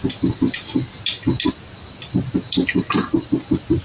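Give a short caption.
Desi ghee heating in an aluminium kadai, bubbling and crackling faintly.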